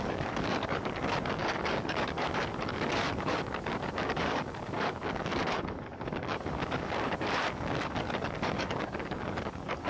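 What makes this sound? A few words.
wind noise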